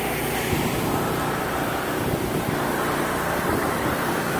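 Steady engine hum: the pressure-washing equipment's engine running.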